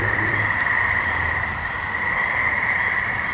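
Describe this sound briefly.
Crickets chirping steadily in one continuous high trill.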